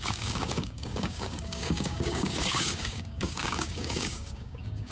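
Paper instruction sheet and a plastic-wrapped hardware packet being handled, rustling and crinkling in short irregular crackles.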